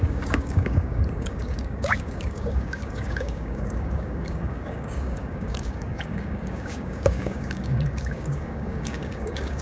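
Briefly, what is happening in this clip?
Small waves lapping and dripping against branches at the water's edge, with scattered small clicks and splashes.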